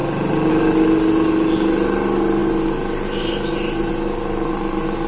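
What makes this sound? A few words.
hum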